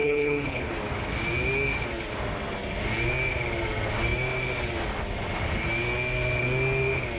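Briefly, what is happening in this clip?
Small engine of a motorized bicycle running under way.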